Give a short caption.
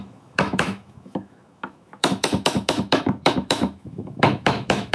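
Hammer blows knocking the tenons of a pine frame home into their mortises.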